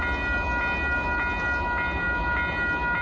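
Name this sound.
crossing bell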